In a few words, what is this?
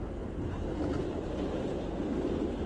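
subway train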